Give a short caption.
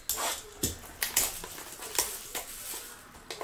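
Trading-card boxes and packs being handled and opened by hand.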